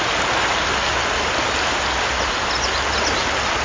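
Fast river current rushing steadily. A few faint high chirps come through about halfway in.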